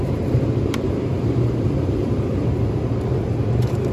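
A steady low rumble and hum, with one faint click about a second in.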